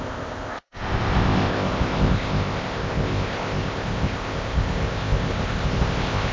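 Steady rushing of a rocky mountain stream, with wind buffeting the microphone in an uneven low rumble. The sound drops out for a moment about half a second in, then comes back louder.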